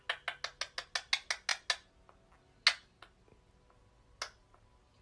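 Ringneck parakeet's beak clicking as it nibbles at another parakeet's head: a quick run of sharp clicks, about six a second, for two seconds, then two single clicks.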